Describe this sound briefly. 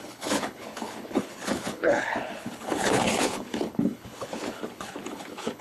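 Cardboard shipping box being handled and torn open: scattered rustles, scrapes and creaks.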